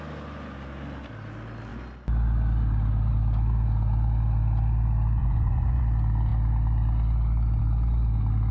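Lifted 80-series Toyota Land Cruiser's diesel engine pulling up a steep, rocky hill. At first it sounds noisier and rougher, then about two seconds in it jumps abruptly to a louder, steady low drone.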